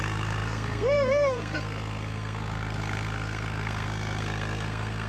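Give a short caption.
Mahindra Yuvo 575 DI tractor's four-cylinder diesel engine running steadily while pulling a 7-foot rotavator, heard from the driver's seat.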